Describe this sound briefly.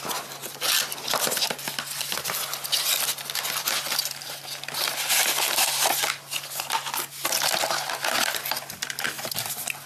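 A cardboard retail box and its plastic insert being handled and opened by hand: irregular rustling and crinkling broken by many small clicks and taps.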